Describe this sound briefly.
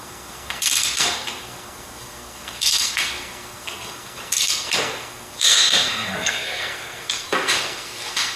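Click-type torque wrench tightening cylinder head bolts to 52 foot-pounds in a crossways pattern.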